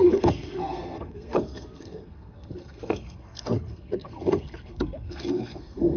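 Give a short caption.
Oars of a small rowboat working in their metal rowlocks: irregular knocks and clunks with light splashing of water from the blades.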